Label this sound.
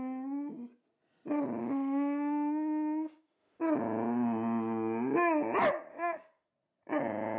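dog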